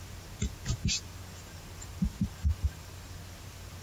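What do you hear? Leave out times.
Computer keyboard typing: scattered short key clicks.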